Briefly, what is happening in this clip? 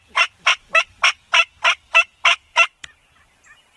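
Wild turkey yelping.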